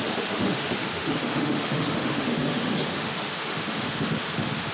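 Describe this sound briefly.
Thunderstorm: steady rain with three long rolls of thunder.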